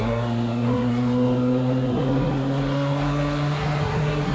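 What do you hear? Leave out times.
Car engine running hard on a race-track lap. Its pitch climbs through each gear and drops sharply at the upshifts, with stretches of falling pitch as it slows.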